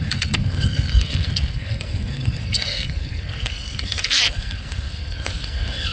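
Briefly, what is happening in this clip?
Terns giving harsh alarm calls at an intruder near their nests.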